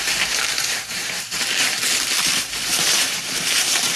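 Toy packaging being crumpled and crinkled by hand while a figure is unwrapped from it, a steady crackling rustle.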